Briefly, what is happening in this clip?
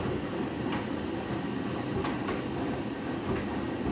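Front-loading washing machine in a rinse, its drum turning wet laundry through water and foam: a steady low running rumble with water sloshing and a few faint knocks.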